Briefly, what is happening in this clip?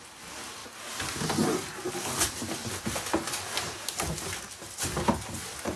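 A cabinet being pulled out of its cardboard shipping box: plastic wrapping rustles and cardboard scrapes, with irregular knocks of the cabinet against the box.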